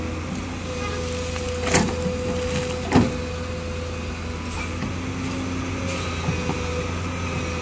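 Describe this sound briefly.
Komatsu hydraulic crawler excavator running steadily while digging, its engine and hydraulic pump giving a constant hum with a steady whine.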